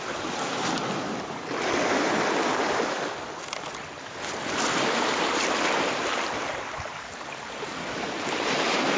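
Sea waves washing in on a pebble beach, swelling and falling back three times.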